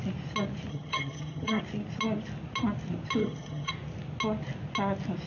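An AED trainer's CPR metronome beeping steadily, just under two short beeps a second (about 110 a minute), setting the pace for chest compressions. Fainter sounds of the CPR training manikin being compressed fall between the beeps.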